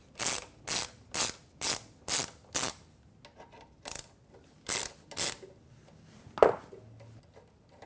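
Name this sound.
ratchet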